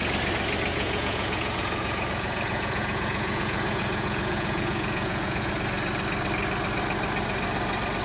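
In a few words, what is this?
tractor engine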